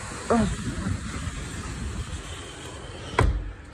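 Steady noise of heavy rain pouring down, heard through an open window screen. A single sharp knock sounds near the end.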